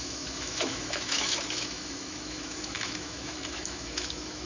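A few faint, light taps and scrapes around a clay mortar (cobek) of freshly ground sambal with its stone pestle, over a low steady hum.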